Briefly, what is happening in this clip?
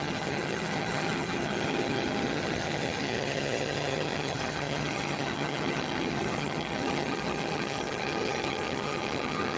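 Freight cars of a CSX train rolling steadily past over a grade crossing: steel wheels rumble on the rails and click over the joints, with a steady high wheel squeal.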